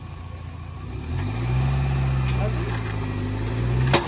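The engines of a John Deere 5310 tractor and a Mahindra Thar 4x4 straining under load against each other on a tow chain. The engine note rises about one and a half seconds in, then holds steady at the higher pitch.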